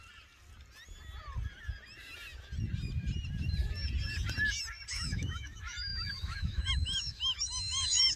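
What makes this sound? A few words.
gull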